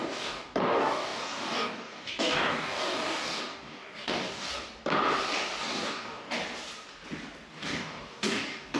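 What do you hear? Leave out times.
Steel plastering trowel scraping in repeated short strokes over damp, freshly sponge-floated plaster: a dry pass that compresses the plaster and cleans up the edges and ceiling line.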